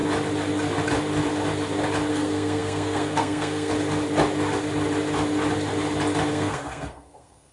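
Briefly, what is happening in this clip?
Candy front-loading washing machine running its drum at a steady speed with the laundry held out against the drum wall: a steady motor whine with a dense patter of small clicks and swishing.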